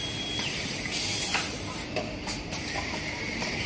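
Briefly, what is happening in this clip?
Tabletop coordinate-type automatic screw-locking machine at work.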